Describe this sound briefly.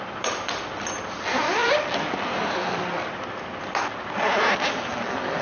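Suitcase zipper: a few sharp clicks of the metal zipper pulls.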